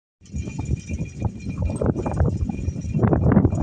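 Gusty wind buffeting a phone's microphone: an irregular low rumble that starts about half a second in and grows stronger.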